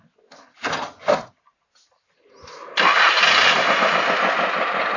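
Two quick thumps about half a second in. Then a motor vehicle engine starts about two and a half seconds in and runs loudly until it cuts off suddenly near the end.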